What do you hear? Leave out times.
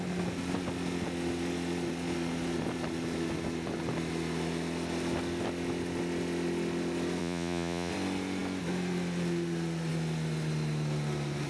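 Motorcycle engine running steadily while riding, picked up by a camera mounted on the bike behind the windshield, over a haze of wind and road noise.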